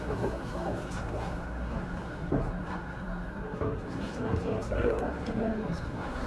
berlin, zionskirche - berlin, zionskirche, tower
zionskirche, tower, a freezing guy up there colects 1 euro from everybody who climbs up here. hum from an e-plus mobile phone antenna station.